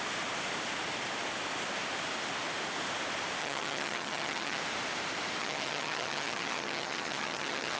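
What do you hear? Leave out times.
Merced River rapids rushing.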